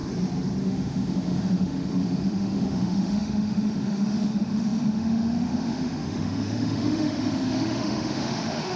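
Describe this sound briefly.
A field of Super Stock dirt-track race cars' V8 engines running together in a steady drone.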